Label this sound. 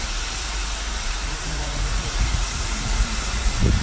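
steam locomotive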